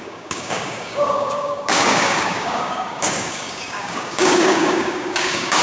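Badminton rackets striking the shuttlecock in a rally: six sharp hits roughly a second apart, each trailing off in the echo of a large hall.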